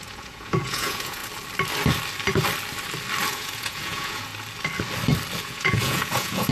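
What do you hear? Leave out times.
Rice noodles with turkey and cabbage sizzling in a stainless steel pan as they are stirred and tossed with a utensil.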